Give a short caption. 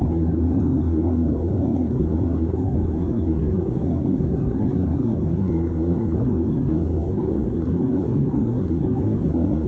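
Steady roar of a Boeing 737's jet engines and rushing air, heard from inside the passenger cabin during the climb after takeoff. A deep, even drone with no change.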